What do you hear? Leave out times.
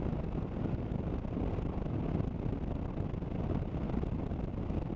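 Motorcycle riding at a steady cruising speed, heard from a helmet-mounted camera: wind rushing over the microphone, with engine and road noise beneath it.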